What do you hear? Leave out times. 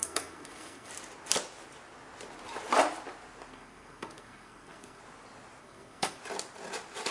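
Small cardboard box handled and cut open with a folding pocket knife: scattered scrapes, taps and clicks of blade on tape and cardboard.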